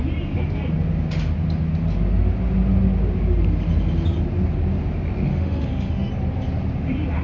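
Interior sound of an Isuzu city bus under way: the diesel engine's low drone swells about one and a half seconds in as the bus accelerates, with a faint gliding whine, then eases off.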